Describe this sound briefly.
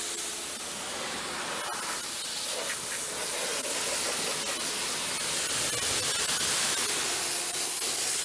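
Pressure-washer jet spraying water onto a van's painted side panels, rinsing off snow foam.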